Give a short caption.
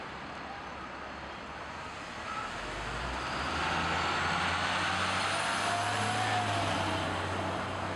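Street traffic noise: a steady wash of passing vehicles.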